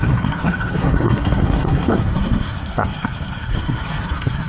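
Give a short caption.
Engine of a small Cambodian-built tractor running steadily as it works the soil.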